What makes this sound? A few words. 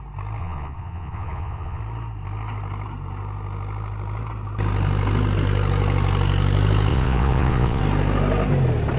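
tractor engine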